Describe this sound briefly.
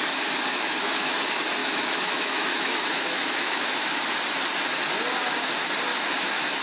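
RA-16-4 high-speed braiding machine running, its bobbin carriers whirling around the track plate with a dense, steady mechanical noise.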